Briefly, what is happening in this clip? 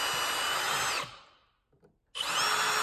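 Cordless drill with a 1/8-inch bit drilling pilot holes through a snowmobile's plastic body panel.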